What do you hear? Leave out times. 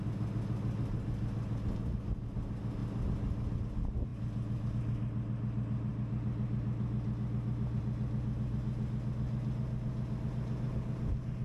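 Diesel locomotive engine running steadily.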